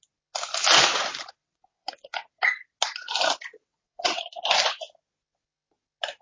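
A paper bag of cornmeal crinkling as a measuring cup scoops meal out of it, in a series of short rustles. The longest and loudest comes about half a second in.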